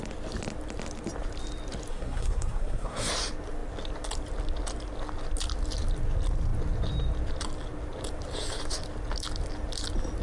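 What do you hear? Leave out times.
Close-miked chewing and biting of a person eating rice and vegetable curries with her hand, with many small wet clicks and crunches from the mouth and from fingers mixing food on a steel plate. A faint steady hum runs underneath.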